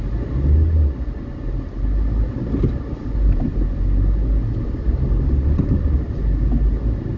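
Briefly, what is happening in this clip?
Car engine and tyre noise heard from inside the cabin, a steady low rumble.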